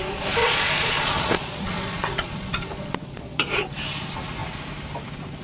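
Pieces of lightly salted fish sizzling in a claypot of boiling water, oil and ginger. The hiss is strongest in the first second and a half and then dies down, with a few small pops.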